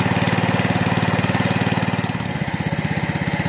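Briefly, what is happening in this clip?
Small engine-driven water pump running steadily, pumping water out of a fish pond.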